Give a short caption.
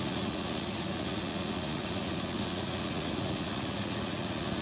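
Truck-mounted water well drilling rig running steadily while drilling: a constant engine drone under a rushing noise from water and cuttings spraying out at the borehole.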